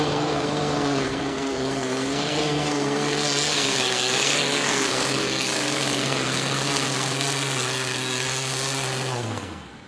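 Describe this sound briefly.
Mini pulling tractor's engine at high revs under load, dragging the pulling sled. It holds a steady drone.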